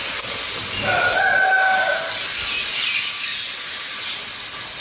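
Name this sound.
rooster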